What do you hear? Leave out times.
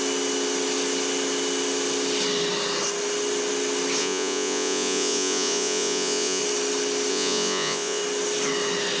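Upright vacuum cleaner running with its hose and brush tool in use: a steady motor whine under a rush of air, the airflow sound shifting now and then as the tool is worked.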